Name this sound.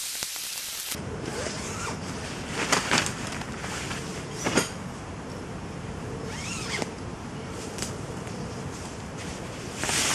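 tarp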